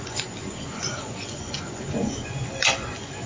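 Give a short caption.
Small plastic wiring connectors being handled and pushed together by hand: a few sharp clicks.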